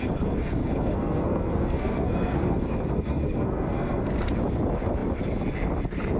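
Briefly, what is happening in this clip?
Wind rushing over the camera microphone and the tyres of a Polygon Siskiu T7 full-suspension mountain bike rolling fast over a dirt trail on a descent, a steady noise with occasional clicks and rattles from the bike.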